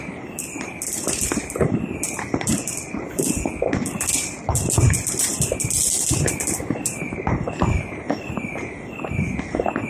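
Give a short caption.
New Year's fireworks and firecrackers going off across the city: a dense, irregular string of sharp bangs and crackles, some louder and nearer, many distant, with no let-up.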